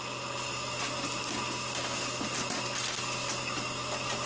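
Epson L360 inkjet printer, working again after its power supply was replaced, making a run of light mechanical clicks and knocks over a steady hum.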